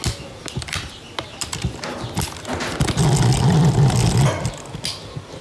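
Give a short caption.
Handling noise from a phone camera being picked up and moved: scattered clicks and knocks.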